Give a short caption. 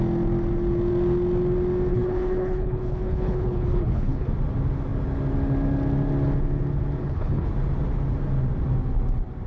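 Seat Leon Cupra 280's turbocharged 2.0-litre four-cylinder engine under hard acceleration, heard from inside the cabin, its pitch climbing slowly through long pulls.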